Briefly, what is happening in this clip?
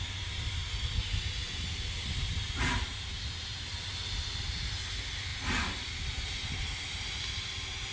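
Steam locomotive standing with steam hissing steadily, broken by about six short, sharp pops at irregular intervals.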